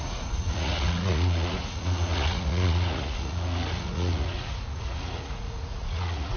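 Blade 330S electric RC helicopter flying hard maneuvers: a steady motor and rotor hum with a thin high whine, swelling into blade whooshes about every second and a half as the stick is slammed.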